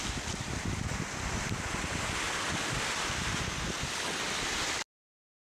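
Sea surf washing over rocks and onto a sandy beach, with wind rumbling on the microphone; it cuts off suddenly about four and a half seconds in.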